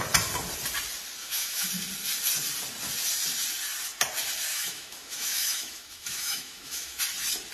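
Mortar flow table top being wiped clean around the filled cone mould: repeated faint rubbing strokes, with a soft knock about half a second in and a sharp click near the middle.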